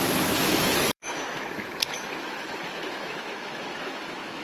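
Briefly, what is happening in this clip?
Mountain stream water rushing steadily over rocks.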